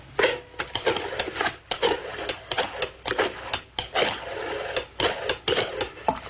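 Rotary telephone being dialled: runs of mechanical clicks as the dial is turned and spins back, one digit after another.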